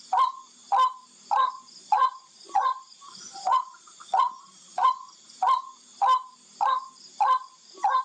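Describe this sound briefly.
Barred rail (tikling) calling: a dense run of rapid harsh notes.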